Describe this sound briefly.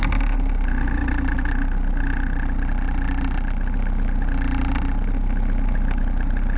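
Snowmobile engine running while riding.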